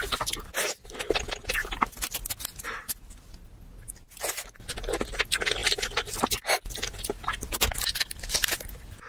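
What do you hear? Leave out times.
King crab shell being cracked, snapped and cut open.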